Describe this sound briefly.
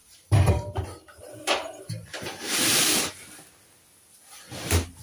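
Laundry being loaded into a Hoover front-loading washing machine: scattered knocks and bumps against the drum and door.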